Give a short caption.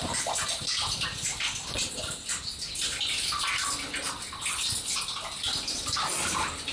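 Water trickling and dripping in an underground mine tunnel, faint and uneven.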